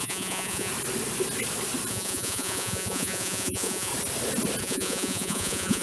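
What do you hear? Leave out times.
Corn sheller for unhusked cobs running under load, driven by a single-cylinder diesel engine: a steady engine drone mixed with the noise of cobs and husks being threshed.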